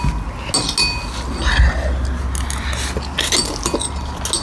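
Metal chopsticks clinking against a ceramic bowl several times, short ringing taps spaced irregularly while noodles are stirred and picked up.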